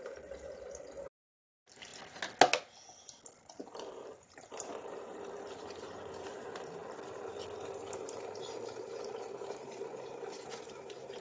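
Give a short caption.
A toy play sink's faucet running a steady stream of water into its plastic basin while plastic dishes are rinsed under it, with a few sharp clatters of plastic dishware.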